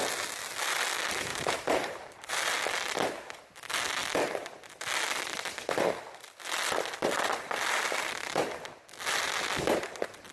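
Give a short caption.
Fireworks going off.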